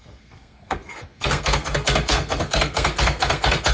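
Pampered Chef plunger food chopper being pumped rapidly, its blades clacking down through carrot and sweet potato at about three to four strokes a second. The strokes start about one and a half seconds in, after a quiet pause.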